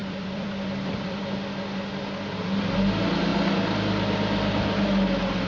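A vehicle engine running with a steady low hum, growing louder with a slight rise in pitch about three seconds in.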